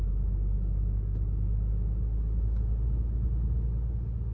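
Tractor-unit truck's diesel engine running steadily at low speed, heard from inside the cab as an even low rumble.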